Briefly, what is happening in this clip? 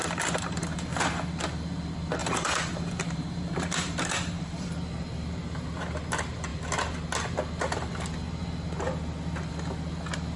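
Irregular metallic clicks and clacks of O gauge aluminium passenger cars being handled on three-rail track, over a steady low hum.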